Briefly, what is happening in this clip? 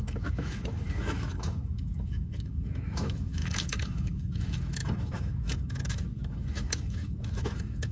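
Scattered small clicks, taps and rattles of a plastic wiring-harness connector and its wires being handled and worked onto the NOx sensor plug of a 6.7 Cummins engine, with a few sharper clicks, over a steady low hum.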